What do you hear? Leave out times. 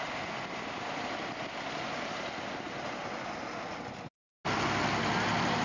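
Škoda ŠT 180 articulated tractor's diesel engine running as the tractor drives over grass silage, packing it down.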